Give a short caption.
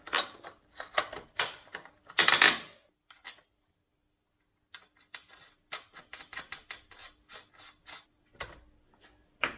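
Hand work on a Honda XR400's rear wheel as it goes back into the swingarm: metal clinks, scrapes and knocks from the axle, spacers and brake caliper bracket, in irregular bursts with pauses.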